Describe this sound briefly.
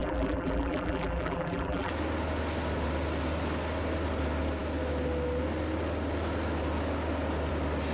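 Railway track tamping machine at work: a loud, steady heavy engine and hydraulic drone.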